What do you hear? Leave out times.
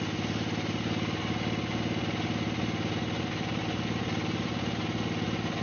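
Band sawmill running steadily, its blade cutting a long slab from a large log, with an even machine drone.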